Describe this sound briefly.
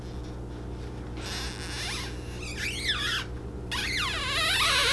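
Two long runs of squeaking that wavers up and down in pitch.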